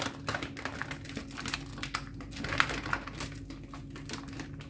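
Plastic packaging of a bag of savoury pastry sheets crinkling faintly in irregular small crackles as it is handled, over a faint steady low hum.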